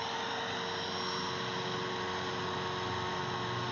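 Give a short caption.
Angle grinder fitted with a sanding disc, running with a steady whine and a hiss of sanding as it smooths the edge of a galvanized steel sheet.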